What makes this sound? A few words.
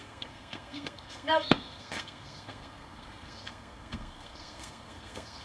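birds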